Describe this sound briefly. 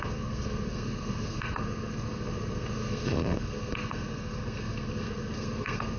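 Rotary encoder knob clicking as it is turned and pressed to step through a controller's menu.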